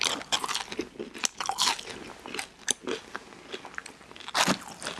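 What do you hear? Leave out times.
Close-miked crunching and chewing of crisp snack food.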